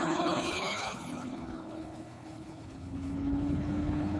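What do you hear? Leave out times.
Improved Production sedan race car engines accelerating hard past the fence one after another, each engine note climbing in pitch and dropping at gear changes.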